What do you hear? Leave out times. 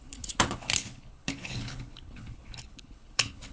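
Scattered light clicks and taps of Hot Wheels die-cast toy cars and plastic track pieces being handled and knocked about.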